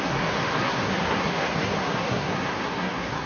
Irrigation waterway, The sound of water